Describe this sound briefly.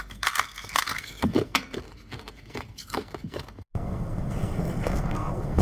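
Ice being bitten and chewed close to the microphone: a rapid, irregular run of sharp crunches and cracks as the frozen pieces break between the teeth.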